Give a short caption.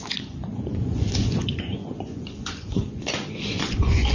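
A person chewing and crunching food close to the microphone.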